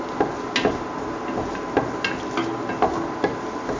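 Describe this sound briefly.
Chopped onions, shallots and garlic sizzling in oil in a stainless steel pan.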